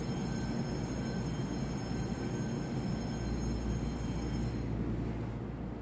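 Electric multiple-unit train rumbling along the track in an underground station, with a steady high whine that stops about four and a half seconds in.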